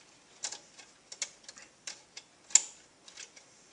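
Threaded coaxial F-connector being screwed tight by hand onto a sound system's input: a run of small, irregular metallic clicks and ticks, with one sharper, louder click a little under three seconds in.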